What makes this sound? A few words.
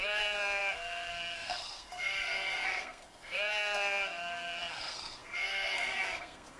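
sheep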